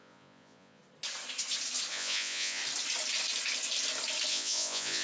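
A shower running, its spray hissing and splashing steadily; it comes in suddenly about a second in, after faint room tone.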